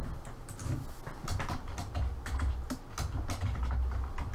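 Computer keyboard typing: irregular key clicks as a short entry is typed, over a low steady hum.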